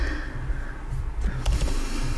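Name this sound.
computer keyboard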